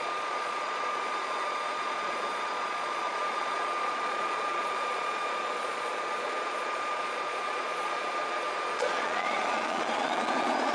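Backpack leaf blower blowing air into a homemade turbojet's intake to spin it for starting: a steady rush of air with a thin steady whine. About eight and a half seconds in there is a sharp click, then a whine rises steadily in pitch and the rush grows louder as the engine spools up in a start attempt.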